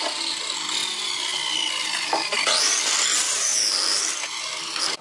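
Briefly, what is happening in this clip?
Miter saw blade cutting through a piece of wood slab.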